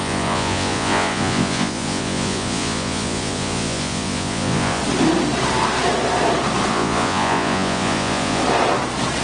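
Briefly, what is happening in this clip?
Steady, loud rush of water spray and hissing steam as firemen hose down a burned-out pickup truck.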